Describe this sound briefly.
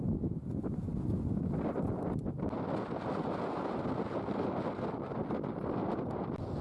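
Strong wind buffeting the camera microphone: a loud, uneven rumble that rises and falls with the gusts.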